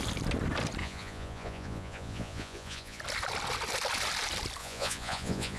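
Wind buffeting the microphone, with a hooked largemouth bass splashing and thrashing at the water's surface beside the boat about halfway through.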